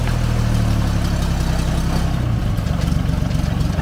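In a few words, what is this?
truck engine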